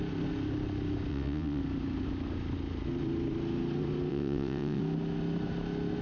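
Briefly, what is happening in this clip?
Four-cylinder superbike engines running under way over a steady rushing noise.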